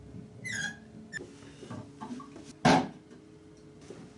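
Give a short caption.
Wooden-framed railway clock being handled and hung on a wall.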